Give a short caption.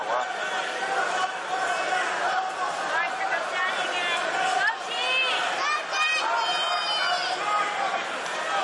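Hubbub of an arena crowd: many overlapping voices of spectators and coaches talking and calling out in a large hall.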